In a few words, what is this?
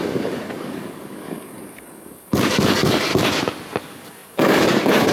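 fireworks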